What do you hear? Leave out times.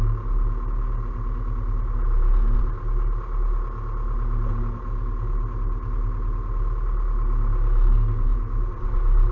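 Zetor Proxima tractor's diesel engine running steadily, heard from inside the cab: a low drone with a steady whine above it.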